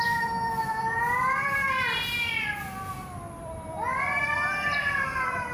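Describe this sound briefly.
Domestic cats yowling at each other in a standoff: long, drawn-out yowls that rise and fall in pitch, four in a row with short pauses between, the warning cries that come before a cat fight.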